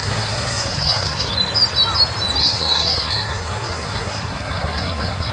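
Songbirds singing, a busy stream of high chirps and trills, over a steady low rumble.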